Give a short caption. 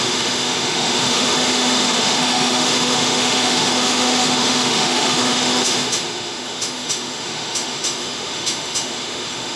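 Electric stand mixer whisking eggs and sugar in a stainless steel bowl.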